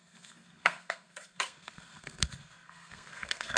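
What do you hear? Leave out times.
Handling noise of a handheld camera being carried and set back in place: scattered knocks, clicks and rubbing.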